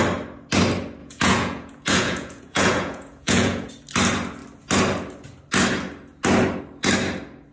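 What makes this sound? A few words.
hatchet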